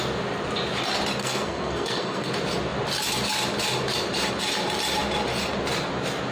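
Scattered light metallic clicks and taps as the parts of a brass sev press are handled and fitted together, over a faint steady hum.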